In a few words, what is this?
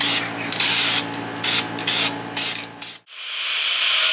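angle grinder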